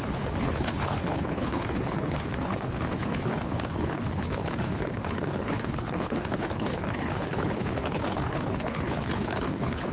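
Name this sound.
wind noise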